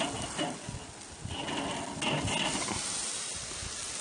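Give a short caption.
Hinged wire grill basket of chicken kebabs and ostrich sausages being turned over on a charcoal kettle braai: clinking and scraping of the metal grids.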